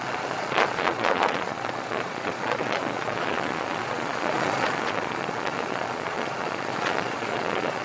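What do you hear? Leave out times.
Wind rushing past a camera mounted on a moving motorcycle, with the motorcycle's engine running steadily underneath.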